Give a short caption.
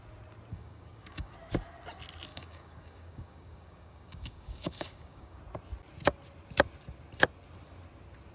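Hand work at a food-preparation spot: scattered sharp clicks, taps and scrapes of utensils being handled.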